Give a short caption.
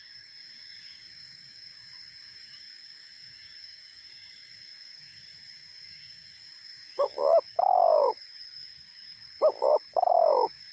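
Spotted dove cooing.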